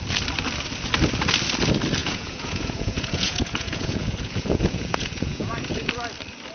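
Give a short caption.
Mountain bike ridden fast down a dirt singletrack: knobby tyres rolling and crackling over dirt and dry leaves, with frequent sharp rattles and knocks from the bike as it hits bumps, and wind on the microphone.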